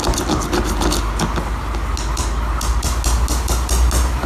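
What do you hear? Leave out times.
Fingertips and nails tapping on small blue glazed pool tiles, and the tiles clicking as they are set down on a hard tabletop.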